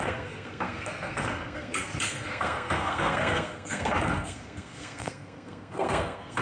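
A sliding window being moved in its track: an irregular run of scraping, rattling knocks, the two loudest near the end.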